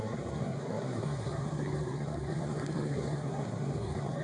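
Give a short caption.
Dodge Ram pickup truck's engine running steadily at low speed while towing a sled through deep snow.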